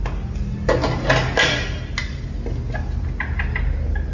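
Light, irregular clicks and taps of a whiteboard marker and eraser being handled at a whiteboard, about a dozen in all. Near the end comes a quick run of short strokes as the eraser wipes writing off the board.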